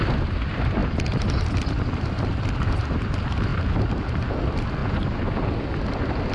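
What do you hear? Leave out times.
Mountain bike being ridden over rough ground: steady wind buffeting on the camera's microphone over a rumble and rattle from the tyres and bike.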